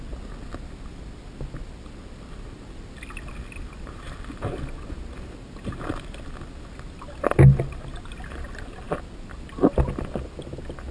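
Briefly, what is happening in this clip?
Muffled underwater sound heard through a GoPro's sealed housing: a low steady rumble broken by scattered knocks and thumps.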